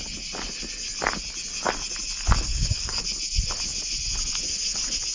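A steady, high-pitched chorus of insects, with a person's footsteps walking at about one step every half second or so.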